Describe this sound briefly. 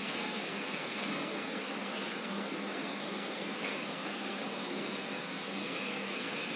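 Urad dal and chana dal sizzling steadily in hot oil in a kadai as they fry toward a reddish brown.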